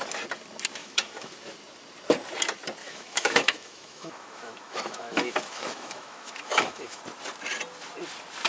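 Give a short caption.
Irregular knocks and clunks of a Toyota Corolla's manual gearbox being worked free and lifted out of the engine bay by hand, metal striking against metal.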